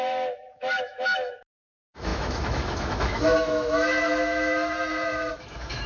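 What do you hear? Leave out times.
A train whistle sounds a long chord and two short blasts. After a brief break, a steam locomotive's whistle blows one long blast and one short one over a steady rush of steam.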